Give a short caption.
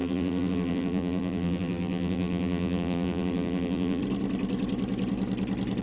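Jaguar XJ13's five-litre quad-cam fuel-injected V12 idling.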